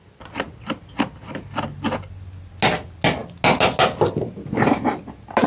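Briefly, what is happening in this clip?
Screwdriver clicking as screws are backed out of a Kärcher SC 1122 steam cleaner's plastic housing.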